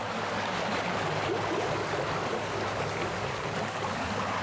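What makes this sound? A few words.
sea waves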